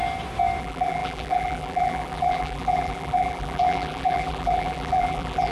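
Japanese railway level-crossing warning bell ringing steadily, a single clanging tone about twice a second, warning that a train is coming.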